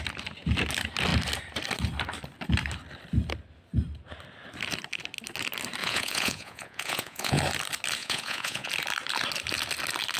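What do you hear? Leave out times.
Foil Pokémon booster pack wrappers crinkling irregularly as they are handled.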